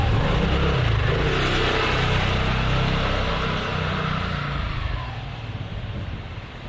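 A motor vehicle's engine passing close by, loudest about a second in and then fading away.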